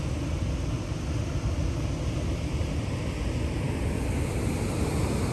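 Steady rushing roar of water flowing out through the dam's spillway channel, an even noise heaviest in the low range, with no breaks.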